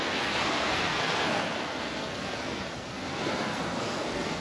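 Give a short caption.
Small waves breaking and washing up onto a sandy beach.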